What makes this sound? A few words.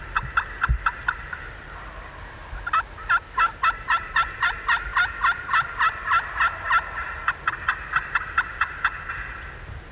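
turkey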